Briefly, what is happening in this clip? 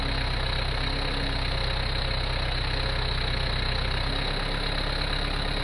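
Farm tractor engine idling at a steady speed.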